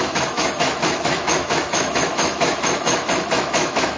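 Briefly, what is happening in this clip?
CNY E960 computerized embroidery machine stitching out an embroidery design, its needle running at a fast, even rate.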